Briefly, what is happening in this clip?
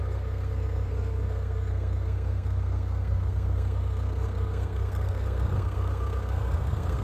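Mustang 2066 skid steer's Cummins diesel engine idling steadily.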